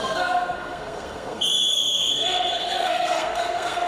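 Referee's whistle blown once, a steady high-pitched blast of just under a second, starting a little before halfway through, to stop the action on the mat. Voices talk and call out in the arena around it.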